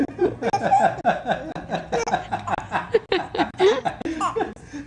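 Baby girl laughing in a quick run of short giggles while being tickled.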